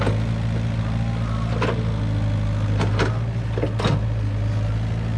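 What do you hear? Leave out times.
Hitachi mini excavator's diesel engine running steadily while it works in mud.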